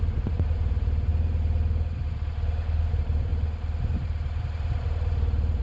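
BMW R1200RT motorcycle's flat-twin boxer engine idling steadily with the bike at a standstill: a constant low hum.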